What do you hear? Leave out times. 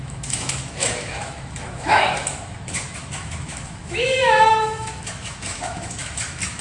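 A dog barking a few times in short bursts.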